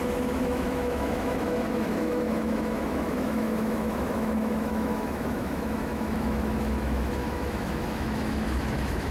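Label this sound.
freight train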